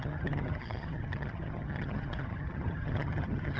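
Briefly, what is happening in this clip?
Wind buffeting the microphone of a camera carried on a mountain bike, over the steady rumble and rattle of the bike rolling fast along a rough dirt road. A few brief hisses come and go.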